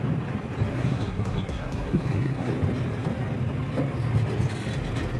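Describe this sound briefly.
A train running past at close range along the rail: a steady low rumble of steel wheels on the track, with scattered clicks and clacks.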